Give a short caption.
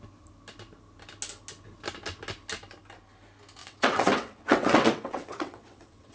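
Hard plastic housing parts of a pressure washer clattering and clicking irregularly as they are handled and fitted together around the pump.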